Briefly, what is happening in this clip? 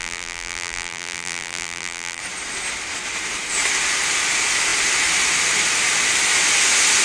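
A steady hiss of noise with no clear bird calls.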